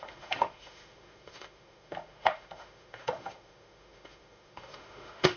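Cardboard board-game pieces and cards being handled and lifted out of their box: scattered light taps and clicks, the sharpest about five and a half seconds in.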